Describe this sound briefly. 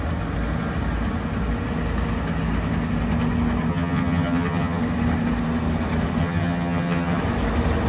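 John Deere T560i combine harvester running while cutting and threshing wheat.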